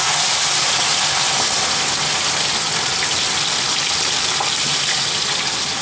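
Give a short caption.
Whole fish going into hot oil.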